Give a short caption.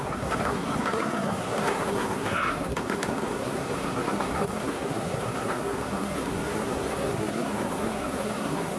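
Small ride-on train running along its track: a steady engine drone with occasional clicks from the wheels and rails.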